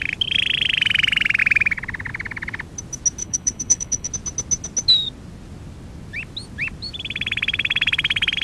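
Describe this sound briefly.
Domestic canary singing.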